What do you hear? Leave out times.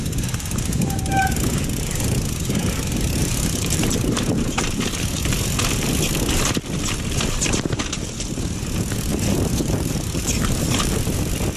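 Mountain bike riding over rough trail: a steady rumble of wind on the microphone and tyres on the ground.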